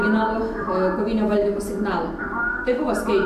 Cold War Museum in the former nuclear missiles base.
Lithuania, 17 August 2016, ~11:00